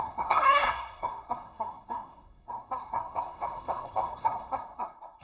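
Chickens clucking: one louder, drawn-out call about half a second in, then a steady run of short clucks, about three a second, in the second half.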